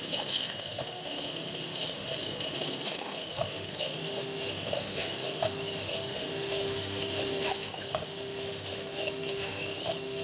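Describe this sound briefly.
Water pouring in a thin stream from a pipe elbow into the pivoting cup of a homemade rocking fountain, splashing and trickling over its cement base. A steady low hum runs underneath.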